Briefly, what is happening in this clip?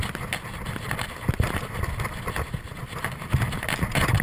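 Mountain bike rolling fast along a dirt singletrack: a steady rumble of tyres and rattle of the bike.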